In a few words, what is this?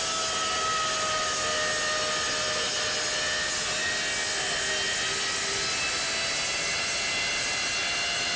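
saw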